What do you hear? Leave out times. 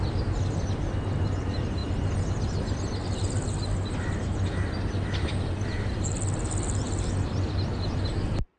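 Outdoor nature ambience: many birds chirping with two brief high insect-like trills, over a steady low hum.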